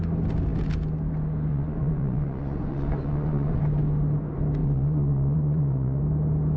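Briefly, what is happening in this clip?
A car's engine and tyres droning steadily inside the cabin while cruising at high speed.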